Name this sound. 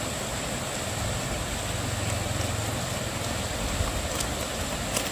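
rooster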